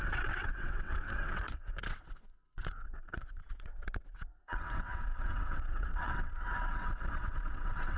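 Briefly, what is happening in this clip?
Vaterra Twin Hammers RC rock racer driving over dirt, heard from a camera mounted on the truck: a steady whine from its electric motor and drivetrain over a heavy rumble from the tyres and chassis.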